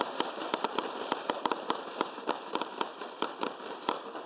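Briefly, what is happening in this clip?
Aerial fireworks bursting.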